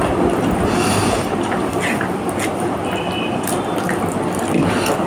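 Close, soft chewing and wet mouth sounds of someone eating rice by hand, with light squishing as rice is mixed with the fingers on a plastic plate. A short soft knock about four and a half seconds in.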